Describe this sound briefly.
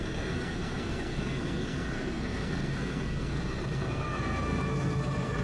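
Ore train wagons rolling past at close range: a steady rumble of steel wheels on rail, with several high, steady squealing tones from the wheels.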